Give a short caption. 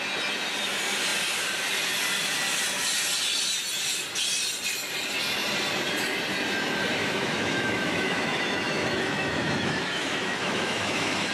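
Double-stack container train cars rolling steadily past: a continuous noise of steel wheels on rail, with a high wavering wheel squeal over it.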